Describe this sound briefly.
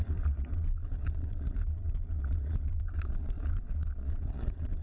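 Wind buffeting the microphone of a camera riding along on a cyclocross bike: a loud, steady low rumble, with faint ticks scattered through it.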